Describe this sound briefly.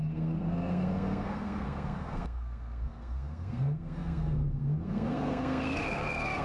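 Ford Triton 6.8L V10 in a 1970 F100 accelerating hard through its 2.5-inch X-pipe exhaust.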